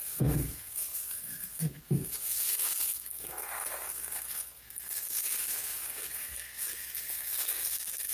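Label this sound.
gas torch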